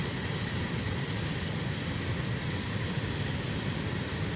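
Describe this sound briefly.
Freight train of tank cars and covered hoppers rolling past, a steady noise of wheels on rail.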